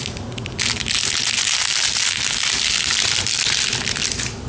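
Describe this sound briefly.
Irregular crinkling and rustling as a Shih Tzu puppy bites, mouths and tugs at a plush toy.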